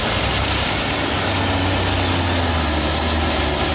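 Truck engine running with a steady low drone that grows a little louder past the middle.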